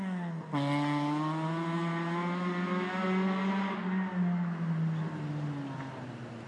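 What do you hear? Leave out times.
Peugeot 206 RC rally car's 2.0-litre four-cylinder engine driven hard on a tarmac stage, the revs climbing and dropping again and again with gear changes and braking.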